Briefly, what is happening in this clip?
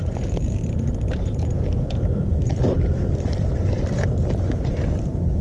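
Wind buffeting the camera's microphone: a steady low rumble, with a few faint scrapes and clicks over it.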